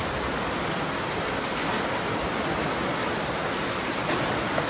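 Steady rush of a shallow river flowing over rocks, an even wash of water noise with no distinct events.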